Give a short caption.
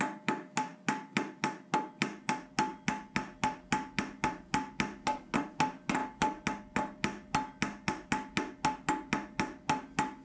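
Small sledgehammer striking the hub of a Jeep 4.0 inline-six's harmonic balancer, driving it onto the crankshaft. Two single knocks.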